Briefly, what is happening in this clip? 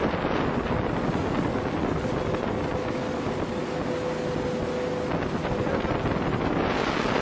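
Wind buffeting the microphone and water rushing past a boat under way, a steady noisy rush.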